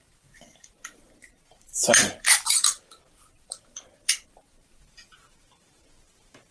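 Aluminium drink can, a 250 ml Espresso Monster Espresso and Milk, opened by its ring-pull tab: a sharp snap about two seconds in with a short hiss straight after. A few small metallic clicks from the tab follow.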